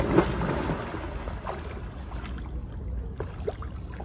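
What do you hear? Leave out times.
A dog plunging into a river.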